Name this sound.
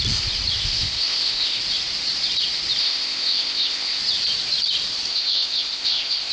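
bird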